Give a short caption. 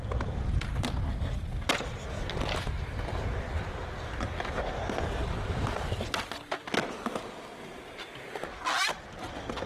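Skateboard wheels rolling on smooth concrete with a low rumble, broken again and again by sharp clacks of the board popping and landing.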